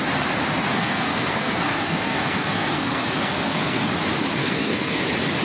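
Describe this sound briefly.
Steady rushing of a rain-swollen torrent of floodwater pouring down a wooded slope.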